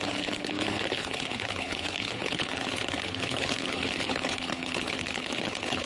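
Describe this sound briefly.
Heavy rain with a dense crackle of drops, over race car engines running in the distance, their pitch rising and falling repeatedly as they accelerate and shift on a wet track.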